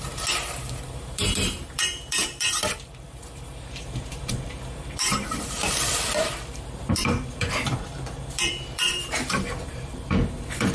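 Metal spoon stirring boiled butterbur stems in a stainless steel pot, with scattered sharp clinks and scrapes of the spoon against the steel at irregular intervals.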